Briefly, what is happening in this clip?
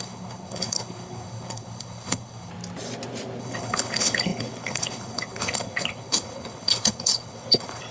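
Knife and fork clinking and scraping on a ceramic plate while cutting up a crusty baked bread, with a faint steady hum behind. The clicks are short and scattered.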